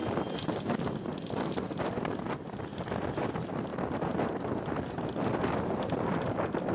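Wind buffeting the microphone of a camera riding in a moving road vehicle, over the vehicle's rumble, with many small knocks throughout.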